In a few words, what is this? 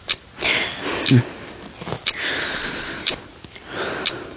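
alarm clock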